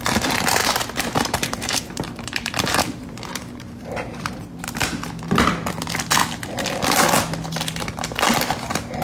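Foil Donruss Elite football card pack wrapper crinkling in irregular crackly bursts as it is handled and torn open.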